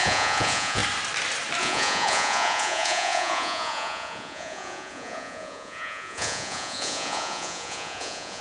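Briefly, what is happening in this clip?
Basketball game in a gym: many voices of players and spectators shouting and calling over each other, with the basketball bouncing on the court floor.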